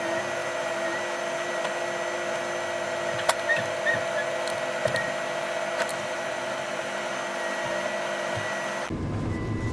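Combine harvester running, heard from inside its closed cab: a steady whirring hum with several high whine tones and a few light clicks. About eight and a half seconds in, it gives way abruptly to a lower rumble.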